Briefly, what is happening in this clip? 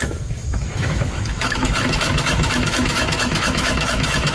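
1953 Singer sewing machine, Scottish-made, stitching through cloth: the needle and shuttle mechanism clicking in a rapid, even rhythm.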